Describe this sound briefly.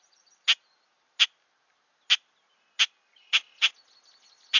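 Added soundtrack loop, not the drone itself.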